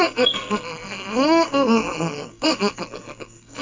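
A man's voice making high, mock crying wails: several drawn-out cries that slide up and down in pitch, with short breaks between them.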